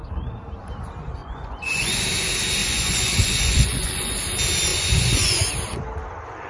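Cordless drill running under load as it drives a screw through a roof hatch's mounting flange into the camper roof. The steady motor whine starts about one and a half seconds in, holds for about four seconds and then stops.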